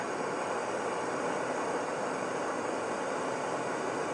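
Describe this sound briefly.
Propane torch with a high-capacity tip burning with a steady hiss while it heats aluminum coil tubing to solder a leak.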